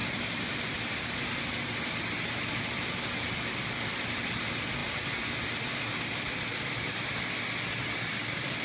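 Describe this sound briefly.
Steady hiss and wash of high-pressure coolant spraying inside a DMG DMU85 five-axis machining center during coolant-through deep-hole drilling.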